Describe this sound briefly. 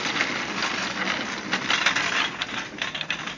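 Plastic shopping cart being pushed over a hard store floor, its casters rattling continuously.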